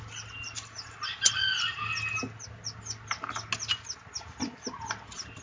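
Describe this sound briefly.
Chickens calling, with a rooster crowing several times.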